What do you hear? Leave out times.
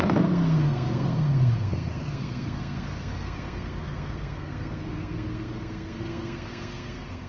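Bentley Continental GT engine and exhaust being revved.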